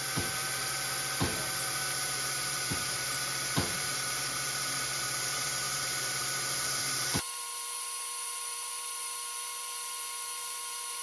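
Small electric air-assist pump running with a steady hum and a hiss of air, broken by several sharp clicks. About seven seconds in, the hum and hiss stop at once, leaving a fainter steady whine.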